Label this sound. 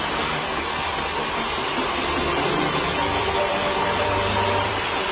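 drone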